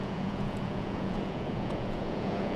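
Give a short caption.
Diesel dump truck engine running close by.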